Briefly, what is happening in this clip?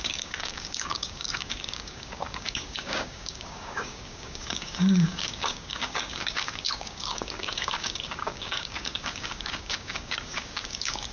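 Close-miked chewing of creamy tortellini pasta with vegetables: many small wet mouth clicks and soft crunches throughout.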